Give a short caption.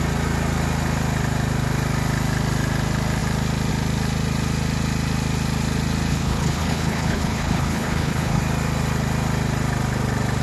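Generac MegaForce 6500 portable generator's engine running steadily under an electrical load.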